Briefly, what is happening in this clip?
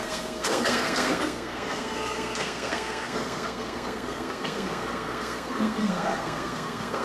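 Meeting-room ambience: a steady hum of room noise, with scattered clicks, knocks and paper rustles from people handling documents at the table.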